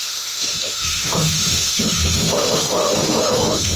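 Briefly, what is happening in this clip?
Ginger-garlic paste and onions sizzling in hot oil in an aluminium pot, stirred and scraped with a wooden spoon.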